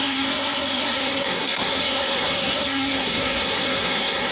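TOS BPH 300 hydraulic surface grinder running with a steady hum. About one and a half seconds in come two sharp clicks in quick succession as the table's reversing stop is struck and the cross feed steps on.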